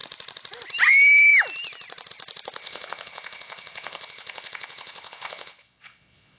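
Airsoft gun firing a long full-auto burst, a rapid even stream of clicking shots that stops suddenly about five and a half seconds in. About half a second in, a loud high-pitched yell rises over the firing.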